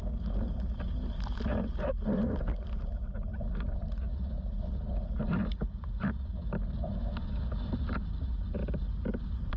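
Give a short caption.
Windsurf board planing fast over choppy water: a heavy rumble of wind on the rig-mounted camera's microphone mixed with the hiss of spray, broken by irregular slaps as the board hits the chop.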